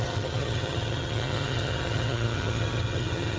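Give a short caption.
Case IH Puma 180 CVX tractor's six-cylinder diesel engine running steadily while pulling a slurry tanker.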